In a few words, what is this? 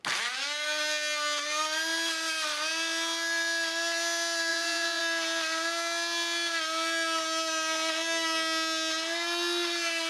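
blender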